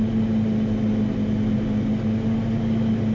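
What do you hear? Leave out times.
Forage harvester chopping corn for silage, heard from inside the cab: a steady loud drone of engine and chopper with several whining tones.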